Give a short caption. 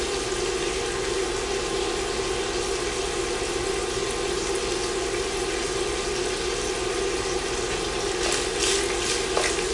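Bacon pieces frying in an enameled cast-iron Dutch oven, sizzling steadily as the fat renders.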